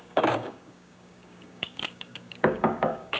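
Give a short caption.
A telephone handset set down on its cradle with a thunk.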